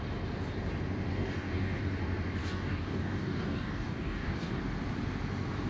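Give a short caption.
Heavy machinery running on a crude palm oil barge during discharge, a steady low drone that stays even throughout.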